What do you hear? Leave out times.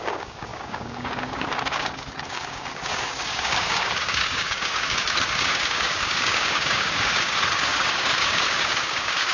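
Supercharged Rotax three-cylinder engine of a Sea-Doo RXT-X RS jet ski accelerating hard.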